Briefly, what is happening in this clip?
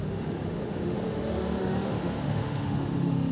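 A motor vehicle engine running steadily and growing louder.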